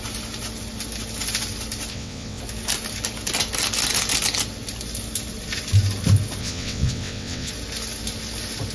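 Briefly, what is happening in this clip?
Crinkling and rustling with light crackly clicks, as something is handled by hand.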